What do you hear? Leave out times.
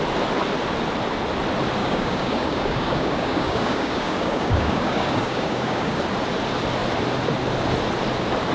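River whitewater rushing and breaking steadily around an open canoe that is holding its place surfing a standing wave in a rapid.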